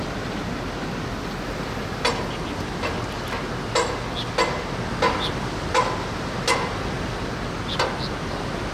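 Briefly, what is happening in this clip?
Steady wind-and-rain noise.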